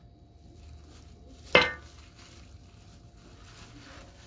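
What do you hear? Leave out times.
Plastic-gloved hands patting and spreading sticky rice over a sheet of seaweed on a bamboo rolling mat: faint, repeated soft rustles and crinkles.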